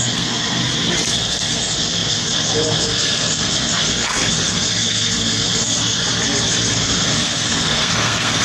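Steady outdoor insect chorus, a high drone, with one brief sharp click or knock about four seconds in.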